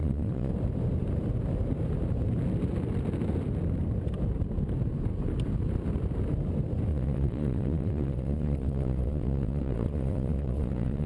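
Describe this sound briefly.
Wind rushing over the microphone of a camera mounted on a hang glider's wing in flight: a steady low rumble.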